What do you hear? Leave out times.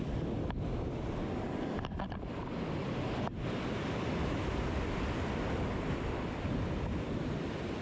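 Heavy surf from a strong swell breaking steadily against a rocky shore, with wind buffeting the microphone.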